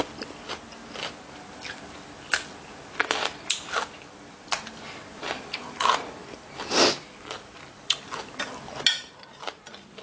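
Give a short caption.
A person chewing and biting food, with many short crisp crunches and clicks throughout.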